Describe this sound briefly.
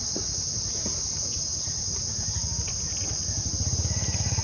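Steady, loud high-pitched drone of an insect chorus.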